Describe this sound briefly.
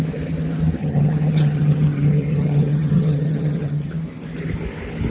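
Motorcycle with a sidecar passing along the street, its engine running at a steady pitch.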